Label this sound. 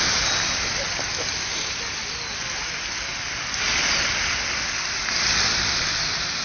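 wind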